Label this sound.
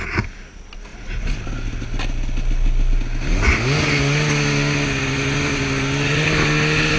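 snowmobile engine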